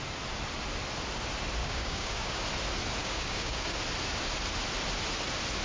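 Steady wind noise in the woods: an even hiss with a low rumble of wind on the microphone, rising slightly about a second in and holding.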